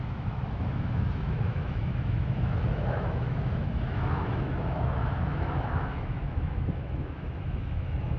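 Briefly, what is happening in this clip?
Private jet's engines passing close by.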